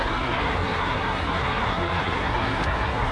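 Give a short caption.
Steady city street traffic, cars and taxis passing on a busy road.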